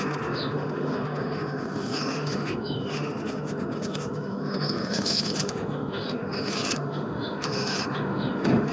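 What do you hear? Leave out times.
Pencil sketching on paper: faint scratchy strokes over a low, steady room hum.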